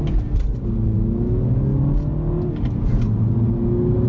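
Mini Cooper S F56's turbocharged 2.0-litre four-cylinder, heard from inside the cabin, its drone rising and falling with the revs. Scattered light pops and crackles from the stock exhaust come on the overrun.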